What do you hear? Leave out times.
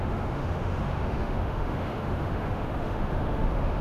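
The engines of an Azimut Atlantis 48 motor yacht running steadily at low speed, a constant low drone.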